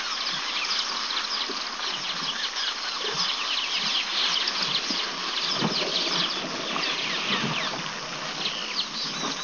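A dense chorus of many birds, short high chirps and twitters overlapping without a break. A few short low sounds come through about five and a half seconds in and again a second or two later.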